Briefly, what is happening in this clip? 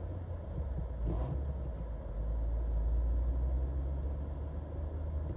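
Car driving through city streets: a steady low rumble of engine and road noise.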